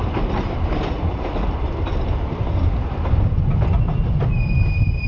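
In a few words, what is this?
train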